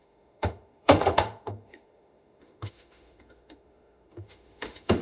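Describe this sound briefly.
Refrigerator doors and clear plastic storage bins and containers being handled on the fridge shelves: a series of separate sharp clacks and knocks, about a dozen.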